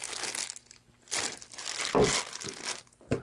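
Clear plastic bag crinkling as a USB Type-C cable is unwrapped from it, in two bursts with a short click near the end.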